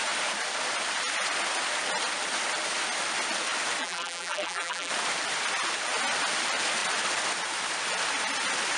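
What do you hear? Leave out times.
Fountain water spouting and splashing down over stone blocks.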